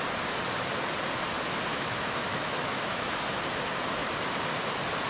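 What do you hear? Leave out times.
Waterfall water rushing in a steady, unbroken stream of noise that holds the same level throughout.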